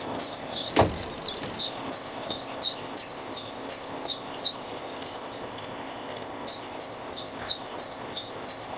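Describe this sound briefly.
Common chiffchaff singing.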